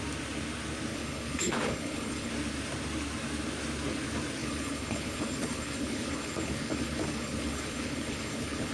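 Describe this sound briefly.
Minced pork, beef and onion sizzling in a frying pan while being stirred with a spatula.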